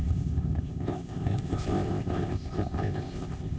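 Wind buffeting the ice fishing shelter and the microphone: a steady, low, fluttering rumble.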